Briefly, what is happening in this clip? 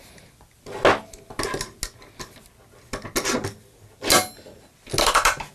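Metal hold-down clamp being set into a perforated workbench top and locked down on a heavy steel plate: a series of separate knocks, clicks and scrapes.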